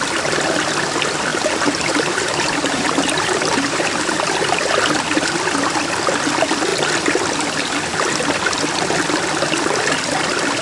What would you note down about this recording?
cascade trail creek, spring 2011